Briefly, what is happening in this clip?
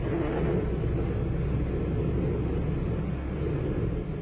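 Snowplough truck's engine running steadily, heard from inside the cab.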